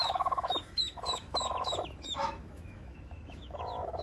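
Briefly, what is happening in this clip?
Newly hatched ducklings peeping in quick runs of short high chirps, mixed with the lower repeated clucking of the broody hen they hatched under.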